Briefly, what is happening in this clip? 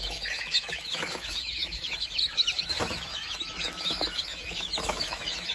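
A crowd of newly hatched chicks peeping continuously, many high-pitched cheeps overlapping, with a few short knocks and rustles.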